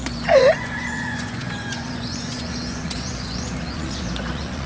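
Small birds chirping faintly in the trees, with one short, louder call about half a second in, over a steady low hum.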